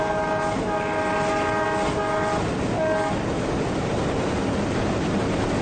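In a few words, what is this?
train horn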